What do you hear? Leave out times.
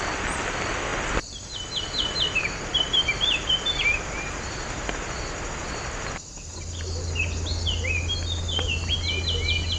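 Small wild birds singing in short phrases of quick repeated high notes over a steady hiss, heard through a trail camera's microphone.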